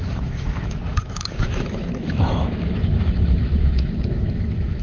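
Water sloshing along the hull of a kayak moving across calm water, with wind rumbling on the microphone. A few brief ticks come about a second in.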